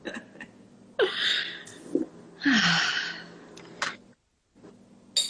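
Two soft, breathy sighs, each with a falling voice, a little over a second apart, with a few faint clicks around them.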